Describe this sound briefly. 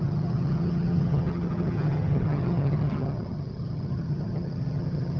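Dual-cab 4x4 ute's engine revving under load as it climbs a rutted dirt track.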